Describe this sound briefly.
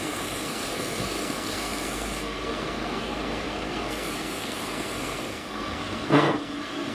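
Wood lathe running with a turned wooden vase blank being sanded by hand as it spins, a steady rubbing rasp.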